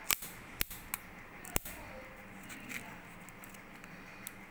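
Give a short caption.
Plastic Kinder Joy egg being handled.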